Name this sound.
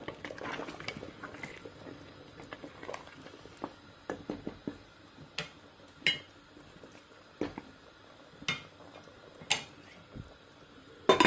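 water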